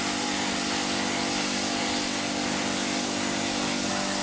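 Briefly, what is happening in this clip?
Hot-water pressure washer running: a steady hiss of the water jet hitting a steel wheel rim over the steady hum of the pump motor.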